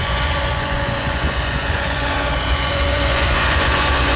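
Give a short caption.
Synergy E5 electric radio-controlled helicopter in a scale MD500 body flying: a steady whine of motor and rotor blades.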